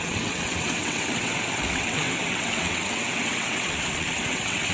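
Rough sea surf breaking and foaming in the shallows: a steady, loud rushing wash of water.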